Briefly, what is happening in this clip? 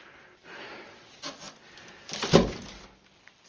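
A large cardboard drum-kit shipping box being handled.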